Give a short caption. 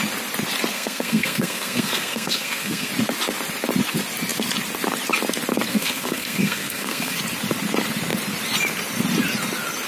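Steady rain falling.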